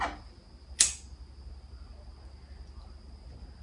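A short rustle, then about a second in a single sharp click, the loudest sound, over a faint steady high-pitched whine and low hum.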